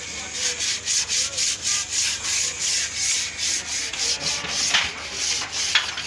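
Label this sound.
sanding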